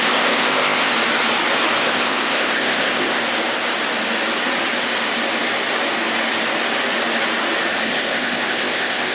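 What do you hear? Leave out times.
Steady rush of water pouring from inflow pipes into sea turtle rehabilitation tanks, with the tanks' circulation plumbing running.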